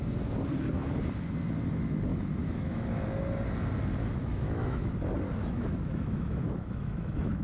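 Motocross dirt bike engine running on board as the bike slows from about 50 to under 20 km/h into a turn, with wind buffeting the camera microphone.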